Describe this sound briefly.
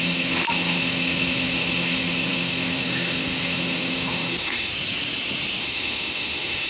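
Steady high-pitched insect chorus with scattered sharp clicks.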